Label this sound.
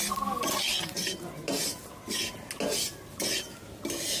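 spatula stirring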